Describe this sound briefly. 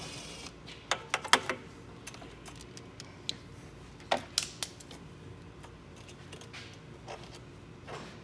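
Small metal parts of a snowmobile's recoil starter clicking and rattling as the pull-rope pulley is worked off its bracket by gloved hands.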